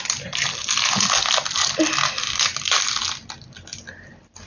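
Small crinkly wrapper of an LOL Surprise toy packet being crumpled and torn open by hand. The crinkling stops about three and a half seconds in.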